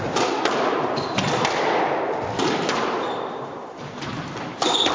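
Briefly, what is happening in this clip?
Squash rally.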